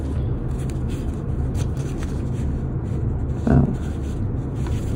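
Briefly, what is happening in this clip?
Soft rubbing and scratching of a crochet hook pulling cotton yarn through stitches while working single crochet, over a steady low background hum.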